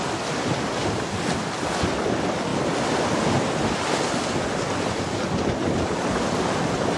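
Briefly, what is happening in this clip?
Choppy sea waves washing and breaking, with strong wind buffeting the microphone.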